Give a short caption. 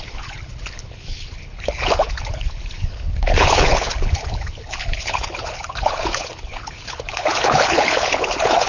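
Muddy shallow water splashing and sloshing in irregular bursts as a person wades and sweeps their hands and arms through it, groping for fish.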